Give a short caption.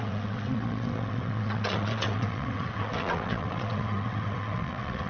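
Diesel engine of a hydraulic excavator running steadily under work.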